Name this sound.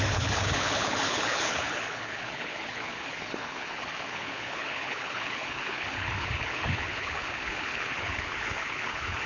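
stream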